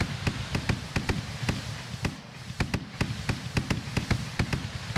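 Fireworks barrage firing shot after shot: a rapid string of launch thumps, about four a second, over a steady hiss of burning trails.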